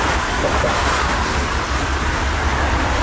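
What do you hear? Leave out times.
A Norfolk Southern freight train rolls past.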